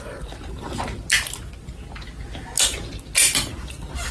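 A person chewing and eating a Cajun-seasoned chicken drumstick by hand, quietly, with a few short, sharp smacks of mouth and fingers, the loudest around three and three and a half seconds in.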